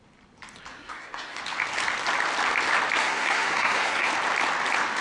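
Audience applauding: near silence at first, then clapping starts about half a second in, swells over the next second and goes on steadily.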